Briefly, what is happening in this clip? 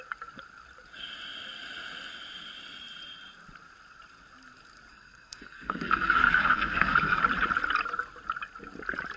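Scuba diver breathing through a regulator, recorded underwater.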